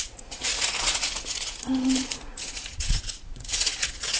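Small plastic bags of diamond-painting drills crinkling and rustling as they are picked up, sorted and laid down, with a soft thud about three seconds in.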